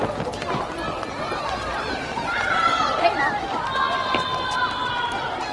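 Schoolchildren chattering and calling out together in a playground, with a steady high tone coming in about four seconds in.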